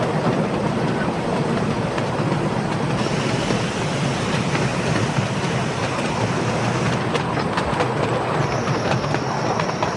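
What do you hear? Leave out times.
Miniature railway train running along 7¼ in gauge track, heard from on board: a steady rumble and clatter of wheels on rail.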